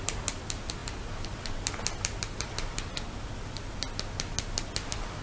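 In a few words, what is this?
makeup brush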